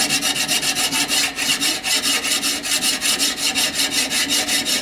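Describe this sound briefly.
Flat hand file draw-filing aluminium bars and countersunk aluminium rivet heads flush, a continuous scraping of steady strokes.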